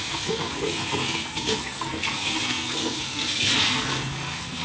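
Kitchen tap running into a stainless steel sink, the stream splashing into a bowl of red dates as they are rinsed.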